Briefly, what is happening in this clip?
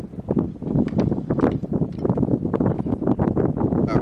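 Light metal clicks and scrapes of a hex key working the barrel clamp screws of a rifle chassis, under low voices.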